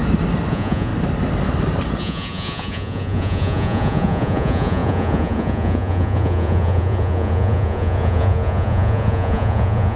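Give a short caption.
NJ Transit commuter train of multilevel coaches passing close by.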